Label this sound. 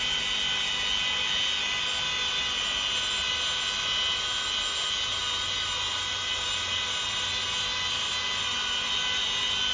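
rotary polisher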